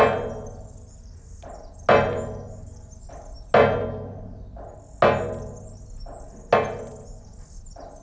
Utena, Lithuania. drops in rainwater pipe
a drizzle is over and drops of water falling in a long rainwater pipe. recorded with two omnis and contact mic
9 July 2018, 18:50